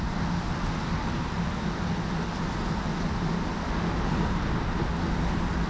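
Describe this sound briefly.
Riding noise of a gravel bicycle on Schwalbe G-One Bite 40 mm tyres: steady wind rumble on the camera and tyre noise, with a steady low hum.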